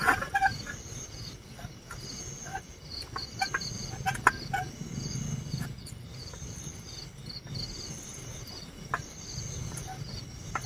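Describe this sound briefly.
Crickets chirping steadily in rapid, evenly repeating pulses.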